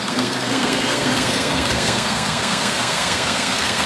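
HO-scale PA2 model diesel locomotive with a flywheel motor running steadily on the layout's track, a continuous motor whir with wheel and rail noise.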